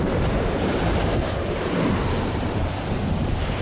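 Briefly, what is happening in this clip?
Ocean surf breaking and washing up the sand, mixed with wind buffeting the microphone.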